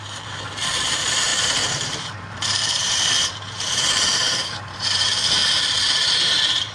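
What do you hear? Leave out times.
Wood-turning chisel cutting into a log spinning on a lathe.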